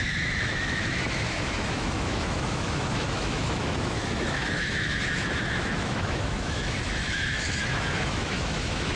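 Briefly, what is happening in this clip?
Rental kart's Honda GX390 single-cylinder engine running flat out under heavy wind buffeting on the onboard microphone.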